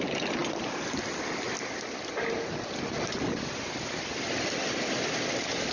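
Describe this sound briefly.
Hail and heavy rain falling, a steady rush with many scattered sharp ticks of hailstones striking, on a roof the speaker takes to be tin.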